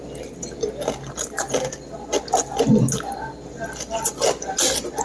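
A person chewing a mouthful of food: faint, irregular soft clicks of the mouth.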